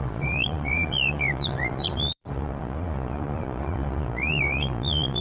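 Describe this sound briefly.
Oriental magpie-robin singing.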